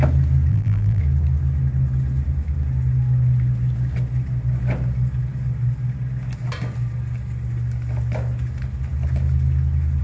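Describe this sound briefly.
Steady low engine hum, like an idling vehicle engine, with a few short sharp knocks spread through it.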